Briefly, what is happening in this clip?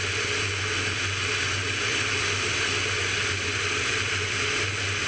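Van's RV-9A's piston engine and propeller running at a steady cruise setting: an even, unchanging drone.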